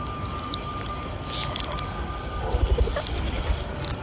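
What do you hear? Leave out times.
Indian ringneck parakeets making soft, scattered calls and chirps, among sharp clicks and taps. A few low rumbling thumps come through.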